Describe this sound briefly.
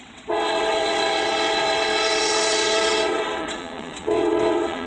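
CSX freight locomotive's multi-chime air horn sounding for a grade crossing.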